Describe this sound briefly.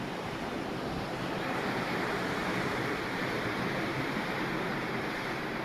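Waves rushing and breaking against the wooden hull of a Viking longship under sail in rough sea, with wind buffeting the microphone.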